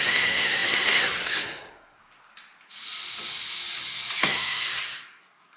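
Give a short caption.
Small electric motors and gearing of a LEGO Technic tracked RC straddle carrier whirring, drill-like. They run in short stop-start bursts.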